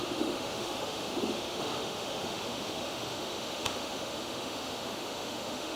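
Low, steady hiss of room tone, with a single faint click about three and a half seconds in.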